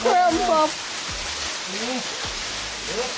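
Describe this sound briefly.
A waterfall pouring and splashing steadily.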